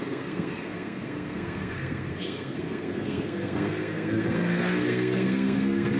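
A motor vehicle's engine goes by, getting louder and a little higher in pitch from about three and a half seconds in, over a steady background hum.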